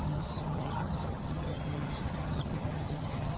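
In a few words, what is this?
cricket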